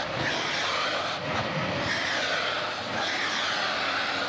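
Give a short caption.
Vacuum cleaner running steadily, its suction note wavering up and down as the brush nozzle is pressed and drawn over a cat's fur, with a few soft knocks of the nozzle.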